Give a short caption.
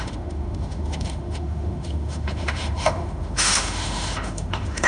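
Wrapper rustling and small clicks from an SW-P100 manual pleated soap wrapping machine as a round soap ball is pressed through its mould to pleat the wrapper.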